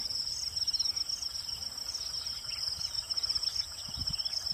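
Crickets chirring in a steady, pulsing high-pitched trill, over a faint low rumble.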